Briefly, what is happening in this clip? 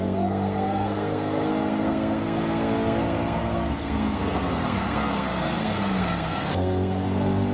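Shelby GT500 Mustang's supercharged V8 making a full-throttle pull on a chassis dyno.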